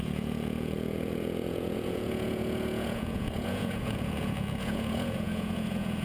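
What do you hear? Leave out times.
Small motorcycle engine running on the road, its pitch climbing several times and dropping back between, as with gear changes, over steady wind and tyre noise.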